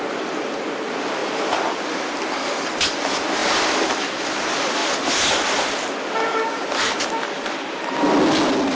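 Street traffic noise, a steady rush of passing cars, with car horns sounding briefly in the second half.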